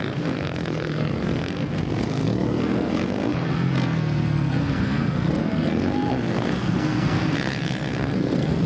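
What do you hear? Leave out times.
Several motocross bikes racing, their engines revving up and falling back over and over as the riders jump and take corners.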